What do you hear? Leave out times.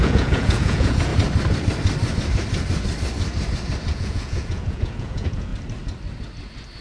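SLM H 2/3 rack steam locomotive whistling.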